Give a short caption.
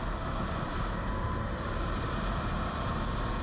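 Rental go-kart engine running at racing speed, heard onboard with wind rumbling on the camera's microphone; the engine's pitch rises and falls as the kart brakes and accelerates.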